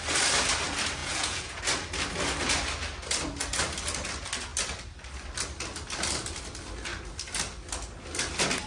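Masking paper rustling and crinkling as it is handled and pressed onto a truck door, with many small irregular crackles; loudest about half a second in.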